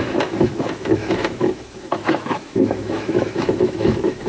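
Hand screwdriver driving a screw into the wooden frame of a foosball table: irregular creaks and clicks as the screw is turned by hand, with a sharp click just after the start.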